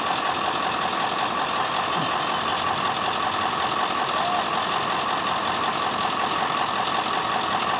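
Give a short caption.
An engine idling steadily, with a fast, even rhythm to it.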